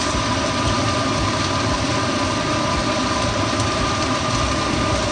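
Steady machine hum with a constant hiss, like a fan running, holding one level throughout; a few faint ticks sound over it.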